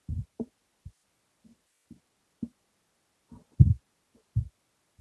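A few soft, low thumps at irregular intervals, the loudest a little over three and a half seconds in, with dead silence between them.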